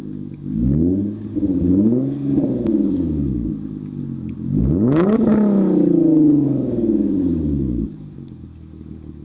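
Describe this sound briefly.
Hyundai Genesis Coupe 3.8 V6 with an ISIS cat-back exhaust revved while standing, in separate quick blips that rise and fall.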